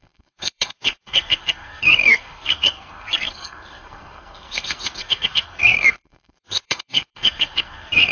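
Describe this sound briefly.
Small birds chirping in quick runs of short, high notes, some sliding down in pitch.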